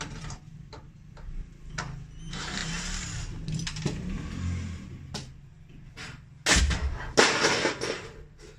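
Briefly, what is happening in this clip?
Metal front grille of a Tokyo gas fan heater being worked loose and pulled off the casing: scraping, rattling and clicking of metal against the plastic housing.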